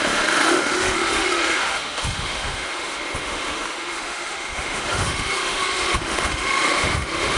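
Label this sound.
motorcycle engine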